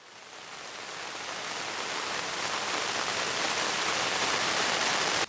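Steady rush of falling water from a tall waterfall. It fades in from silence, grows gradually louder, and cuts off suddenly about five seconds in.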